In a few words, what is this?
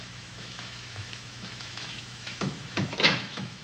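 hammer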